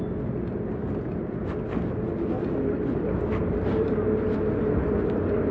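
Steady drone of heavy machinery running, with a faint constant hum and a few light metallic clicks.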